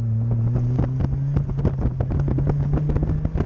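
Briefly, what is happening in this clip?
1986 Toyota Corolla GT-S's twin-cam four-cylinder engine running hard under load.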